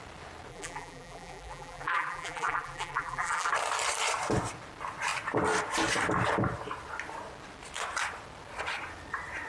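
Crackling, rustling handling noise as the split-type aircon's insulated pipe bundle and drain hose are worked by hand at the wall. It comes in a run of bursts from about two seconds in to about seven seconds, with a couple of sharp clicks about a second later.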